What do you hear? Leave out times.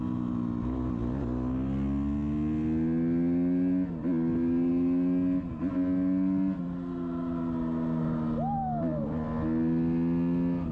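Suzuki 250 motocross bike's engine under way.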